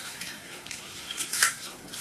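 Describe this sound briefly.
Two people biting and chewing crisp pieces of raw amra (hog plum) fruit close to the microphone, with irregular sharp crunches throughout.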